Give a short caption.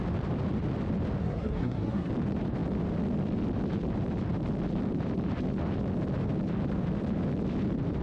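Wind rushing over the microphone at motorway speed, mixed with the steady drone of a first-generation Suzuki GSX1300R Hayabusa's inline-four engine cruising, with no change in speed or revs.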